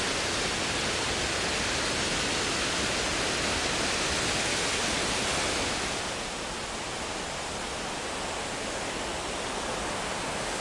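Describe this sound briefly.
Giessbach Falls: a steady, even rush of falling water, spread from low to high pitch.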